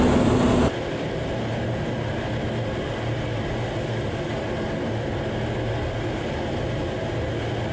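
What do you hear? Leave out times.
Steady engine and airflow noise inside an F-15 fighter's cockpit.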